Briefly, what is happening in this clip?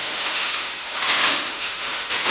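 A large foam packing sheet being handled and dragged against cardboard packaging, scraping and rustling in several swells.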